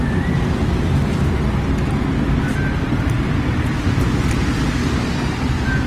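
Steady low outdoor rumble with a few faint, short chirps.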